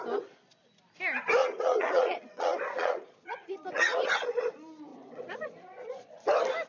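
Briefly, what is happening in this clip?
Dogs barking over and over in short bursts, a few of the calls sliding up and down in pitch.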